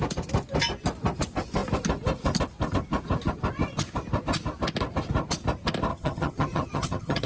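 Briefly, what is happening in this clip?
Hand-pumped forge bellows puffing air into a charcoal fire in a fast, even rhythm of strokes, keeping the fire hot while metal heats in it.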